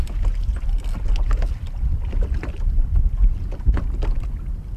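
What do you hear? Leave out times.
Strong wind buffeting the microphone on an open boat, with irregular short slaps of choppy water against the hull.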